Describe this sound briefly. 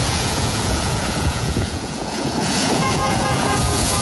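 Cars driving through a flooded ford: the water is pushed aside and thrown up in splashes and spray.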